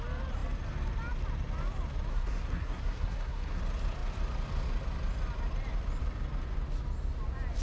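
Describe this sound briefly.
Steady low rumble of road vehicles' engines, with faint voices of people talking.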